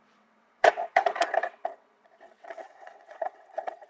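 Handling noise on a Toshiba Camileo S20 camcorder, picked up by its own built-in microphone: a sharp knock about a second in, a quick run of clicks and knocks, then fainter irregular ticking. It is the kind of unwanted mechanical noise that turning the camera or pressing its buttons makes on this model.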